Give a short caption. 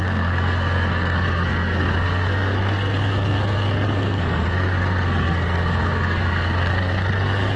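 Quarter midget race cars with Briggs & Stratton Animal single-cylinder engines running laps in a race, a loud, steady drone whose pitch shifts as the cars go around.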